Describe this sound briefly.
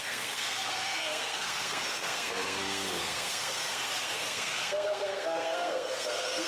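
A pack of 4x4 short-course RC trucks racing on an indoor dirt track: a steady hiss with a faint high whine from their motors and tyres, which goes on throughout. Indistinct voices come and go over it.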